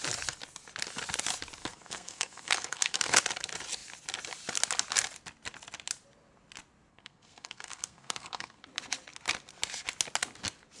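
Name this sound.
candy wrapper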